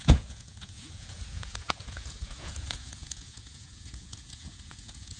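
Wood campfire crackling, with scattered sharp pops and one loud crack about half a second in.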